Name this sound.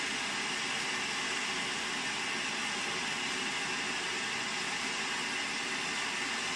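firework fountain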